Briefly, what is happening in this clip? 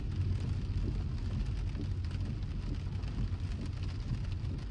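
A car driving on wet roads in the rain: a steady low road rumble with an even hiss of tyres on wet road and falling rain.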